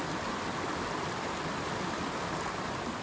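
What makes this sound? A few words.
river water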